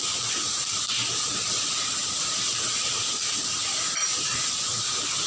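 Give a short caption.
Metal cutlery clinking against ceramic and glass bowls during a meal.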